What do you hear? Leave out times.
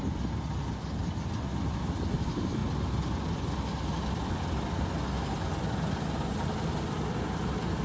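Surindera 930 combine harvester running under load as it cuts standing paddy.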